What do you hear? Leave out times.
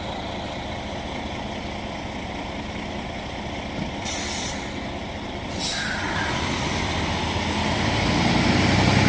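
Heavy-haulage truck's diesel engine running steadily.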